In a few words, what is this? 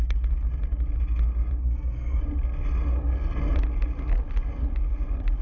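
wind noise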